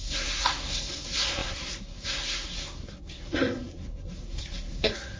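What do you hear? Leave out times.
Water from a garden hose splashing onto a wet concrete floor, in uneven swells of hiss, with a couple of sharp clicks.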